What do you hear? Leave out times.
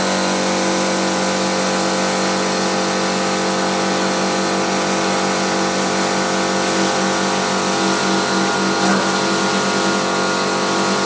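CNC router spindle running with a steady high whine while its bit cuts a foam block.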